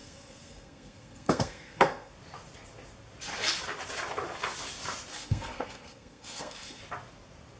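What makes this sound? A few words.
brayer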